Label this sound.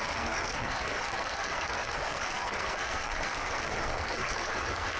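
water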